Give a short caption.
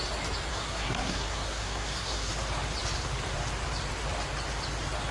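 Open-air rural ambience: a steady hiss with birds chirping now and then, high and brief.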